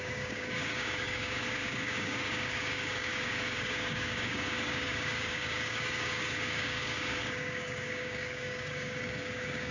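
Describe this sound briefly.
Motorcycle engine running under way, with wind noise on the camera microphone that grows and eases several times.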